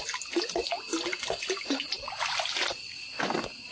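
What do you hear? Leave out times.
A steady, high insect drone, broken again and again by short rustles and crackles of leaves and twigs as figs are picked from the branches and someone pushes through undergrowth.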